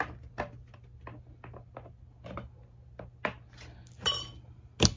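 Light, irregular clicks and clinks of a mini growhouse's frame bars and plastic connectors being handled and pressed together, about two a second. A brief ringing clink comes a little past four seconds in and the sharpest click about five seconds in.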